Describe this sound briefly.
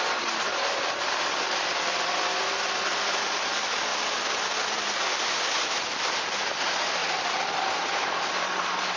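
Car engine pulling hard under acceleration.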